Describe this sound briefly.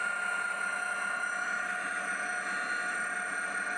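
Model freight train rolling past on the layout's track: a steady mechanical running sound with a steady high whine and no break.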